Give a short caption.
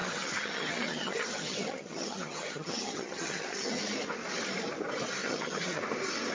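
Steady, loud noise of machinery running.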